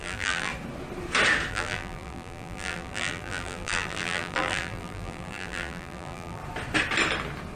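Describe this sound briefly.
Light, irregular clatters and clicks of dishes and chopsticks being handled and set down on a wooden table, a dozen or so short knocks spread unevenly.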